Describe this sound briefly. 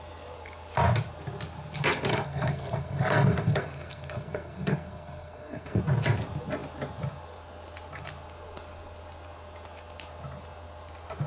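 Plastic K'nex rods and connectors clicking and snapping together as they are handled and fitted. Faint scattered clicks.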